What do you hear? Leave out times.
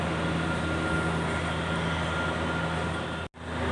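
Steady low drone of a borewell drilling rig working nearby, its engine and compressor running without let-up.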